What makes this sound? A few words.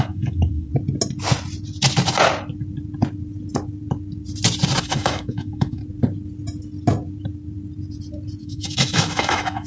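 citrus juicer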